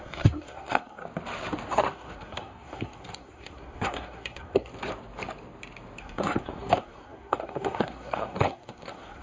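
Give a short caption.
Cardboard shipping box being handled and opened by hand: flaps scraping and rustling, with crackling from the packing inside and many short irregular clicks and scratches.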